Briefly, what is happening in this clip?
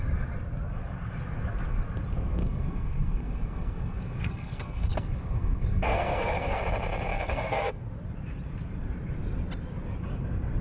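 Low, steady rumble of jet aircraft on a distant airfield taxiway.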